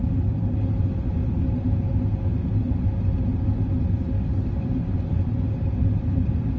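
Airbus A380 cabin noise on approach: the steady low rumble of the jet engines and airflow, with a constant hum running through it.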